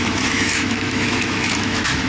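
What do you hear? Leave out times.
Continuous band sealer with its conveyor running: a steady motor hum, broken by scattered clicks and knocks as filled plastic bags are handled.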